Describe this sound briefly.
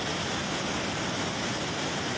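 Waterfall in flood after heavy rain, a muddy torrent of water pouring down a rocky slope: a steady, loud rush of water.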